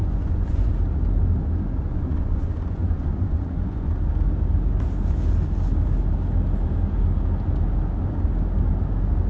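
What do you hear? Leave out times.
Steady low rumble of a moving car, heard from inside the cabin: engine and road noise with no speech.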